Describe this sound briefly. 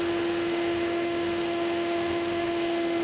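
Steam jets from a commercial steam car-wash machine's spray guns hissing loudly and steadily.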